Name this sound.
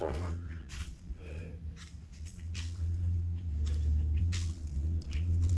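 hum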